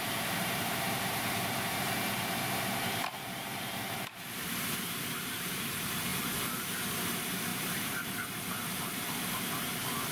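Fire engine's motor running steadily at the scene, with the sound dropping briefly twice around the middle.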